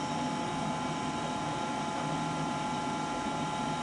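Steady hum of running laboratory apparatus: an even hiss with several high, steady whine tones, unchanging throughout.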